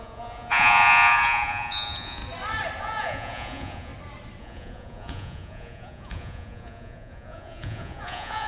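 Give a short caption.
A basketball bouncing on a hardwood gym floor during play, with players' voices calling out across an echoing gymnasium.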